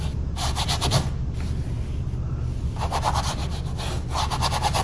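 Bristle paintbrush scrubbing a thin oil-paint wash onto canvas in quick back-and-forth strokes: a soft, rhythmic scratching as a toned ground (imprimatura) is laid down. The strokes come in spells, briefly about a second in and again through the last two seconds, with a quieter gap between.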